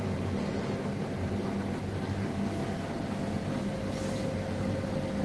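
Room tone: a steady low machine hum with a faint high tone above it, and a faint rustle about three and a half seconds in.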